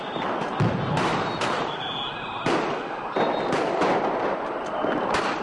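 Police gunfire and sound-grenade blasts: about eight sharp bangs at uneven intervals over six seconds, over a continuous noisy din.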